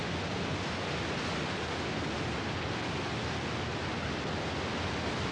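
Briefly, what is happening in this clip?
A powerful waterfall and the churning white-water rapids at its base, a loud, steady rush of water.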